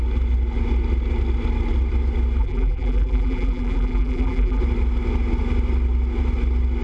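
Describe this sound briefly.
Motorcycle cruising at steady highway speed: a deep, constant wind rumble on the bike-mounted microphone, with the engine's steady drone underneath.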